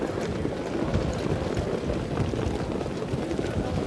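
Steady low rumbling background noise with faint scattered ticks, no clear pitched source.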